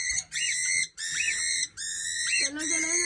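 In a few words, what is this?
parrot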